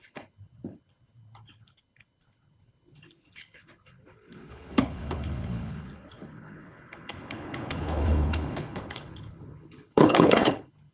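Hands working on the metal valve gear of a Honda Vario 125's opened cylinder head: scattered small metal clicks and taps as the rocker arms and rocker arm shaft are handled. There are two stretches of low rustling, and a loud scrape of under a second about ten seconds in.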